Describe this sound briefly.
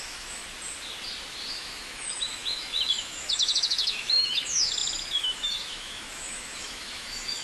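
Several small birds chirping and trilling in short, high calls throughout, over a faint steady background hiss.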